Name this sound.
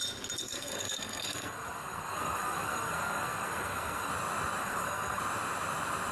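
glass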